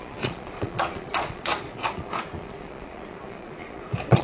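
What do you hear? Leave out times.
Purple slime being kneaded and pulled by hand, giving irregular bursts of small squelching clicks.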